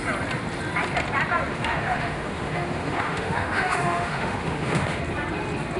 Emei St., Wanhua Dist., Taipei City - SoundWalk
Taipei City, Taiwan, 31 October 2012